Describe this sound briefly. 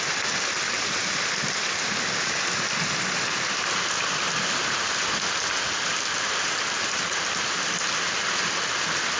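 Torrential rain pouring steadily, a dense hiss of drops hitting the ground and surfaces.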